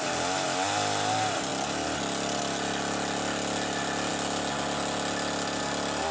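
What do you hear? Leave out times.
Two-stroke chainsaw starting: a few short broken bursts.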